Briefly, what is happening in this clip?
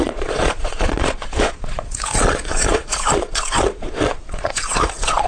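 A person biting and chewing white ice, loud and close: a dense, irregular run of crisp crunches as the ice breaks between the teeth.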